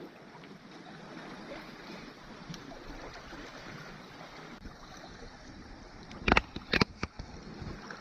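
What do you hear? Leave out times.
Small waves lapping and washing against a rocky shoreline, a low steady wash.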